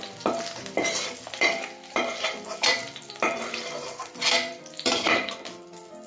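Metal ladle scraping and clinking against a stainless steel wok as fried shallots, garlic, galangal and chilies are scooped out of shallow hot oil, which sizzles faintly. There are about a dozen sharp scrapes, roughly one every half second to second, and they stop about five and a half seconds in.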